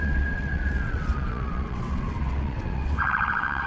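Ambulance siren: a long wailing tone that slowly falls, then about three seconds in switches to a louder, fast yelp, over a low rumble.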